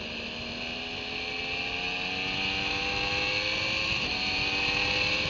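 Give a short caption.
Motorcycle engine heard very faintly and muffled, pulling hard with its pitch rising slowly.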